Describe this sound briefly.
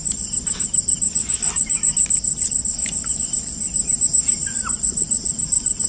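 Insects trilling in a steady, high, rapidly pulsing chorus.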